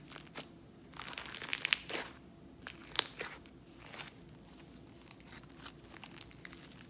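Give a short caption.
Blue textured slime squeezed and pressed by hand, crackling and crinkling.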